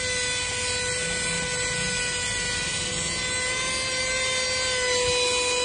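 Corded handheld car vacuum cleaner running steadily, sucking through its crevice nozzle: an even motor whine over a rush of air.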